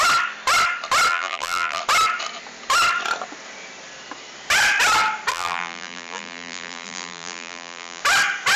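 Small long-haired dog yapping: eleven loud, high-pitched barks in three runs, six in the first three seconds, three more about five seconds in, and two near the end.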